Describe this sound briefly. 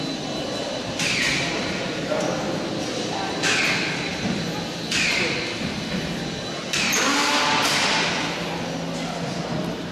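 Indistinct voices echoing in a large indoor hall, with about a dozen short, loud bursts scattered through, some high-pitched.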